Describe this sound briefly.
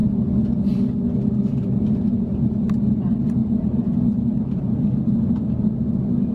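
Steady cabin drone of an Airbus A350-900 taxiing, heard from inside the cabin: its Rolls-Royce Trent XWB engines at low taxi power and the rumble of the wheels rolling on the taxiway.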